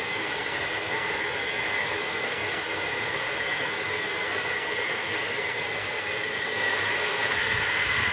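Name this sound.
small motor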